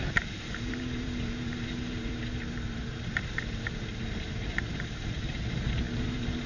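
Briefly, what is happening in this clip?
Sea-Doo jet ski engine running under way, a steady drone over the rush of wind and spray.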